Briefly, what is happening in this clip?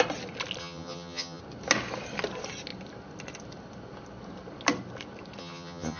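A metal spoon stirring soup in a stainless steel pot.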